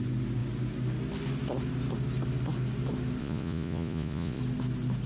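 Outdoor field ambience: a steady high-pitched chirring of insects, typical of crickets, over a steady low hum, with faint scattered ticks.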